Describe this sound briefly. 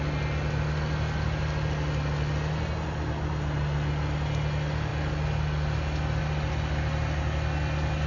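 Sugar cane harvester's diesel engine running steadily at idle.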